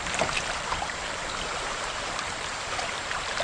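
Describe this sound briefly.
Shallow river water rushing over a riffle and around a sit-on-top kayak's plastic hull, with occasional short splashes and knocks. A faint steady high whine runs underneath.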